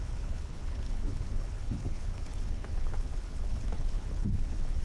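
Light water lapping and dripping around a small kayak, with scattered faint ticks and a couple of soft splashes over a steady low rumble.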